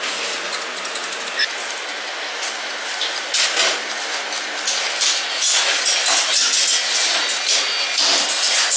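Grooming scissors snipping through a poodle's curly coat: a few single snips at first, then a fast run of crisp snips over the last few seconds, over a steady low hiss.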